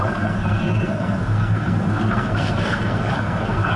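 Seawater from a wave washing across the sand in a steady rushing hiss, with a low rumble of wind on the microphone.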